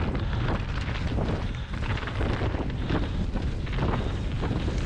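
Wind buffeting the microphone as a steady low rumble, broken by frequent short knocks and rattles, as from a mountain bike rolling over rough, rocky trail.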